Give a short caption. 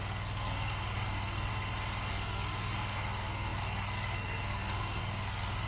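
Engine of a Mule shed mover idling steadily.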